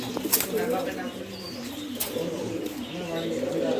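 Domestic pigeons cooing over and over in a wire cage, with two sharp clicks, about half a second in and again past two seconds.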